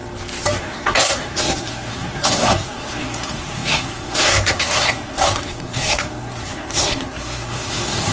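Wooden chopsticks tossing spinach in sesame paste inside a ceramic suribachi mortar, with irregular taps and scrapes against the bowl's grooved sides.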